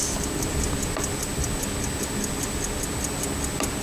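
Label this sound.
pocket watch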